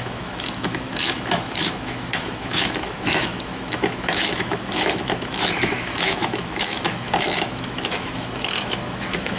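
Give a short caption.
Hand ratchet wrench clicking in short, uneven strokes, about twenty over the stretch, as bolts on a rebuilt air suspension compressor are tightened. A faint steady hum runs underneath.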